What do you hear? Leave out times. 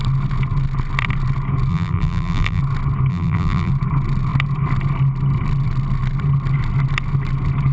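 Mountain bike riding fast over a gravel trail, heard from a camera mounted on the bike: a steady low drone of wind and rolling tyres with frequent small knocks and rattles from the bike over stones.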